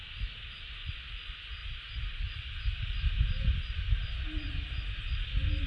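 Cicadas singing in a constant steady drone, with a faint regular pulsing in it. A low rumbling noise runs underneath and grows louder toward the end.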